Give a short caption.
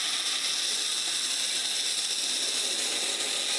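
Band saw running steadily while its blade cuts through a block of hardwood: a continuous, loud, high-pitched running noise that shifts slightly in tone as the wood is pushed through.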